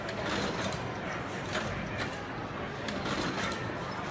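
1903 Burnley Ironworks horizontal mill steam engine running on steam: a steady hiss with repeated clicks and knocks from its moving rods and valve gear.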